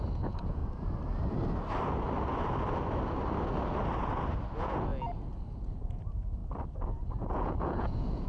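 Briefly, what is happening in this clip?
Loud wind buffeting an action camera's microphone in paraglider flight.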